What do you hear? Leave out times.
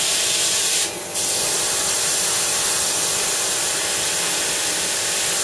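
Airbrush (Harder & Steenbeck Infinity) spraying paint.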